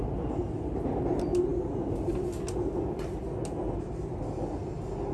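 BTS Skytrain car running along its elevated track, heard from inside the car: a steady low rumble with a droning hum and faint scattered clicks.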